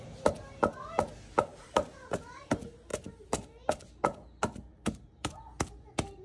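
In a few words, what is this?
mortar and pestle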